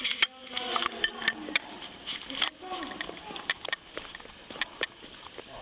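Footsteps of several people walking on the rough floor of a disused railway tunnel, heard as sharp, irregular clicks, with indistinct talking at times.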